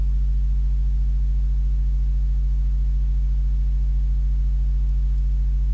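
A steady low electrical hum made of several low tones that do not change, with nothing else over it.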